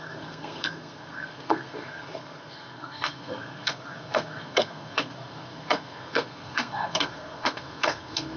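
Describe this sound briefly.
Kitchen knife chopping repeatedly into a peeled green mango held in the hand.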